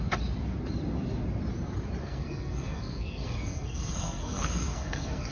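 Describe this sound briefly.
Outdoor ambience.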